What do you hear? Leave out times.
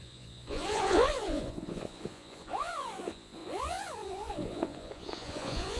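Small white dog vocalizing in about four short whines that rise and fall in pitch.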